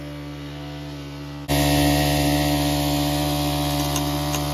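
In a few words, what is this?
lawn edger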